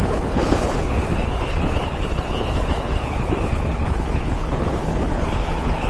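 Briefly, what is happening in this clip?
Motorcycle riding at steady cruising speed: wind rushing over a helmet-mounted microphone above the drone of the Yamaha Tracer 9 GT's 890 cc three-cylinder engine.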